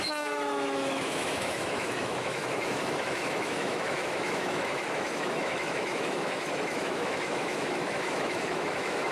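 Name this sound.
train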